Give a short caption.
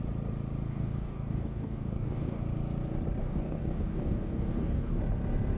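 Motorcycle engine running steadily while riding, with wind and road rumble on the microphone.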